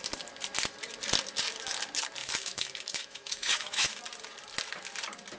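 A trading-card pack wrapper crinkling and tearing as a pack of 2011 Panini Playoff Contenders baseball cards is opened by hand: a fast run of sharp crackles and snaps that thins out near the end.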